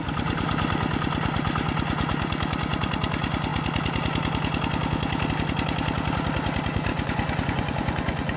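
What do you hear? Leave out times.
Kubota RT120 walking tractor's single-cylinder diesel engine chugging with rapid, even exhaust beats as it drags its cage wheels through deep paddy mud.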